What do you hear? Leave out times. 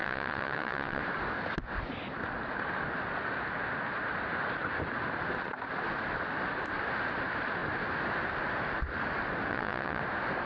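Whitewater rapids rushing loudly and steadily right around a packraft in a continuous, rocky river, with a few short knocks now and then.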